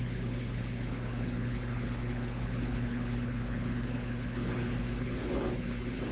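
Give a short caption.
Steady low electrical hum with a faint hiss from a running reef aquarium's equipment.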